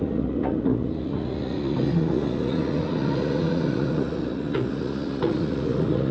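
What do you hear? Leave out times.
Diesel engine of a Hitachi EX120-1 hydraulic excavator running steadily under load as it digs mud from a ditch with its bucket, with a few short knocks.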